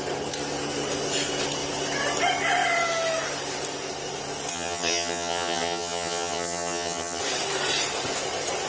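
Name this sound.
milking machine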